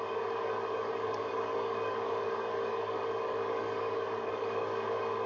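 Tsugami CNC lathe spindle and its belt drive running steadily at about 500 RPM, a constant machine hum with a whine made of several steady tones. A faint click about a second in.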